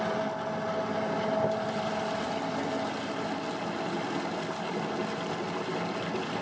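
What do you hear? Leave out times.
A Hollander beater running, its motor and bladed roll churning jute and flax pulp around the tub: a loud, steady hum with a strong held tone over a rushing, slushy noise.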